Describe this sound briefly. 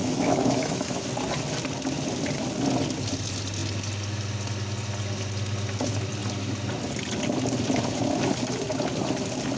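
Drum-type chicken plucker running, its spinning drum tumbling a wet chicken against rubber plucking fingers while a garden hose sprays water into the tub: a steady wash of splashing water with a running hum and many small knocks.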